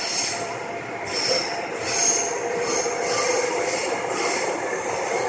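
Seoul Subway Line 9 train running, heard from inside the car: a steady rumble of wheels on the rails, with high-pitched wheel squeal coming and going.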